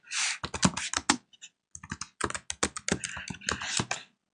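Typing on a computer keyboard: a quick run of keystrokes entering a short terminal command, stopping a little after four seconds in.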